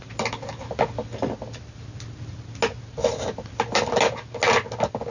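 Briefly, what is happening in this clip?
Small plastic toy dishes (cups, plates, a fork and spoon) clicking and knocking as they are lifted out of a plastic toy dish rack and set down on a plastic sink tray, in scattered clusters of light knocks with pauses between.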